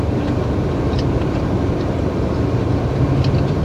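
Steady low hum in a car's cabin, with a few faint wet clicks of chewing.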